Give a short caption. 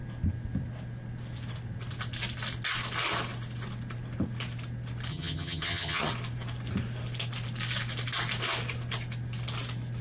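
Foil wrappers of Panini Select basketball card packs being torn open and crinkled by hand.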